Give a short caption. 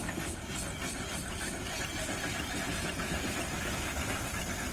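Mount Washington Cog Railway steam locomotive No. 9 Waumbek under way at slow speed: a loud, steady hiss of steam venting at the cylinders with a fast, even beat from the locomotive's exhaust and running gear.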